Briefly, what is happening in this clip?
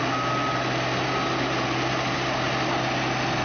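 Diesel engine of a wheeled sugarcane grab loader running steadily under work.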